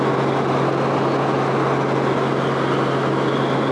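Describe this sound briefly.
Helicopter engine and rotor noise heard from inside the cabin in flight: a steady drone with a constant low hum under a wide hiss.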